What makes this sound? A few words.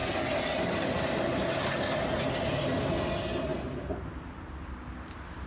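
band saw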